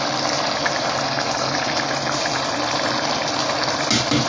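Steady sizzling hiss of chicken cooking in a hot stainless-steel pot, with about four quick sharp knocks close together near the end.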